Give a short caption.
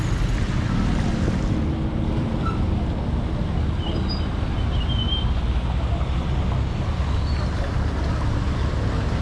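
Street traffic passing on a rain-wet road: cars and motorbikes running by, their engines and tyres on wet asphalt making a steady rumble and hiss.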